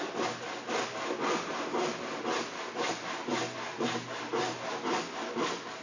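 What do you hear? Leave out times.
Hand sawing into a wooden timber beam: a fast, even run of scraping saw strokes.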